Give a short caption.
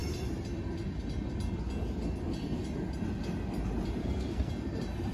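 Freight cars of a manifest train rolling past close by: a steady heavy rumble of steel wheels on the rails with fast clickety-clack over the rail joints.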